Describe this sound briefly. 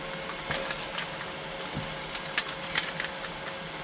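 Handling noise: scattered light clicks and rustles, over a faint steady hum.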